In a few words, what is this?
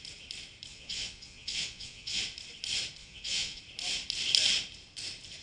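jump rope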